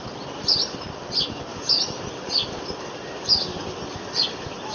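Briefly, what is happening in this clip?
Small garden birds twittering and calling with scattered short chirps.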